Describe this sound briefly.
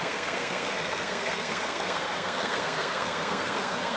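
Shallow rocky creek flowing over stones and small riffles: a steady rush of water that does not change.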